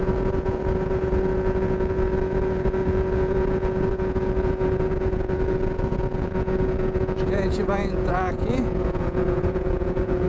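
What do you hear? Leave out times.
Honda Hornet 600 inline-four motorcycle engine at steady high revs at highway speed, with wind noise on the microphone.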